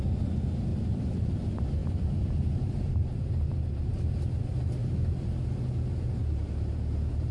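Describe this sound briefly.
Dodge Ram's 24-valve 5.9 L Cummins inline-six turbo diesel running steadily under way, heard from inside the cab.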